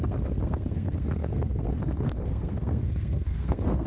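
Strong wind buffeting the microphone with a steady low rumble, over rough sea at high tide surging and breaking against a promenade sea wall.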